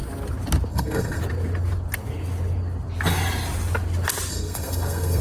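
Hand work on a yoke steering wheel assembly: light clicks and handling noises, with one sharp click about four seconds in, over a steady low hum.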